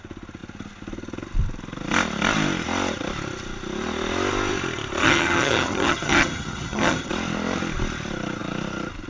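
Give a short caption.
Honda CRF dirt bike's four-stroke single-cylinder engine revving up and down again and again as the throttle is worked, with sudden knocks and clatter from the bike throughout.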